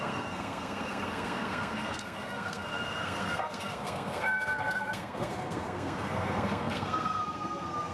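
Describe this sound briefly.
Electric streetcar running on a city street among steady road traffic.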